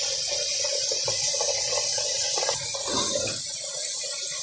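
Pot of Swiss chard and tomato stew simmering on a gas burner: a steady, soft, watery hiss.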